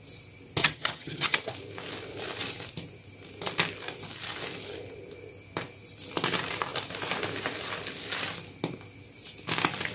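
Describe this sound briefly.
Chunks of gym chalk being squeezed and crumbled by hand into powder. The result is a dense run of irregular dry crunches and crackles, with a few short pauses between handfuls.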